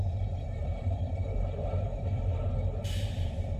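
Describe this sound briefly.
Roller coaster train running along its steel track in a low, steady rumble.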